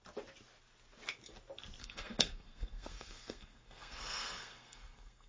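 A cardboard shipping box being handled on a table: a few light knocks and taps, then scraping and rustling about two and a half and three and a half seconds in.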